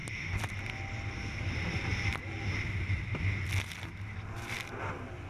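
Stand-up jet ski's engine running hard at racing speed, with water spray and chop hitting the hull in sharp splashes. The level dips for a moment about four seconds in, as the ski banks into a turn.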